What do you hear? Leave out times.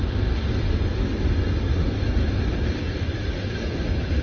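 A long freight train of enclosed double-deck car-transporter wagons rolling steadily past on the rails, a continuous low rumble of wheels on track.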